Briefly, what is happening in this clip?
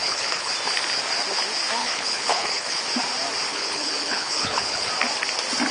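A steady, high-pitched insect chorus, with a few faint scattered clicks.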